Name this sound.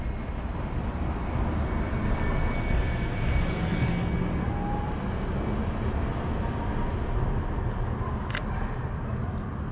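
traffic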